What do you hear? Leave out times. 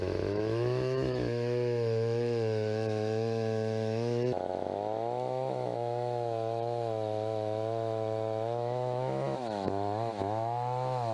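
Vintage McCulloch two-stroke chainsaw running at high speed in a cut through a big tree, its pitch wavering up and down as the load changes.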